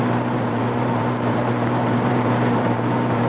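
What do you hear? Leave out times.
Piston engine and propeller of a single-engine high-wing light aircraft droning steadily, heard inside the cabin.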